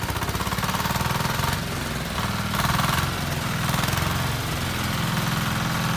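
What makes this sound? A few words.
diesel engine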